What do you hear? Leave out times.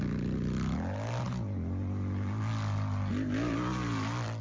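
Harley-Davidson motorcycle's V-twin engine idling and being revved, the pitch rising and falling with each blip of the throttle.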